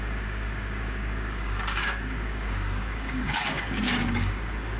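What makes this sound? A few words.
hydraulic breaker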